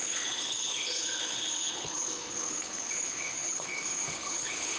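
Forest insects calling: a steady high-pitched insect drone throughout, joined by a lower pulsing insect trill that stops about two seconds in. A few faint clicks sound over it.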